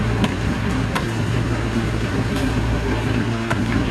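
Steady low engine hum, like a motor idling close by, with scattered light clicks of a metal spatula on the pancake griddle.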